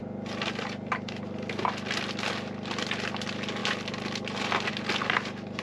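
Dried oregano and basil being shaken and crumbled onto a dish: irregular crinkly rustling, over a steady low hum.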